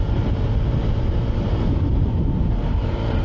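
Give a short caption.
Honda CT125 Trail's 125 cc single-cylinder engine running steadily under load as the bike rides at about 72 to 76 km/h, with heavy wind rush over the microphone.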